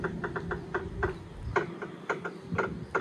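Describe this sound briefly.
Electric actuator motors running as the boat's powered cockpit covers and seat backs fold closed.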